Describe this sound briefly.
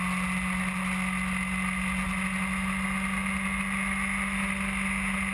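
2008 Yamaha R1's inline-four engine running steadily under way.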